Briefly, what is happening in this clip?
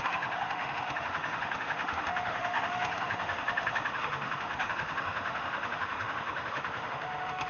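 Two-wheel hand tractors' single-cylinder diesel engines running steadily under load while working the field, with a rapid, even firing beat.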